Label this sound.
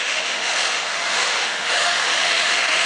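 motorcycle engine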